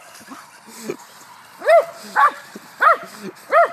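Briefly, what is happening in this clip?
Poodle yipping excitedly at a moving radio-controlled toy truck.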